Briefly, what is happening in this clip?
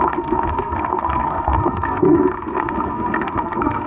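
Muffled underwater sound picked up by a camera in a waterproof housing while swimming over a reef.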